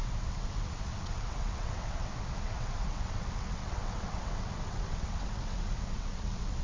Berlin, Tempelhofer Feld - former shooting range, ambience
03:00 Berlin, Tempelhofer Feld